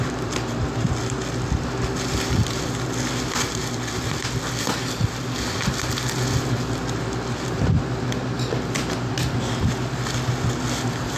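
Black plastic bubble-wrap packaging crinkling and crackling as it is snipped with scissors and pulled apart by hand, with scattered sharp clicks and snips. A steady low hum runs underneath.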